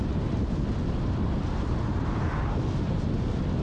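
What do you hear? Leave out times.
Steady low rumble of a car driving along the road, tyre and road noise with wind.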